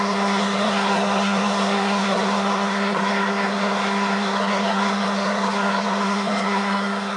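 Hot air popcorn popper roasting coffee beans: its fan motor running with a steady hum under a rush of hot air, the beans tumbling in the chamber at the start of first crack.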